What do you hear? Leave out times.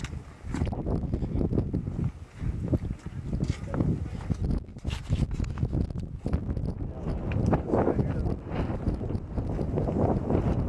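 Wind buffeting the camera microphone, a heavy, uneven rumble, with indistinct voices under it.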